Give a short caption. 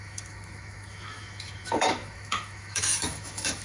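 Gulab jamun balls frying gently in oil in a steel pan on a low flame, with a faint sizzle.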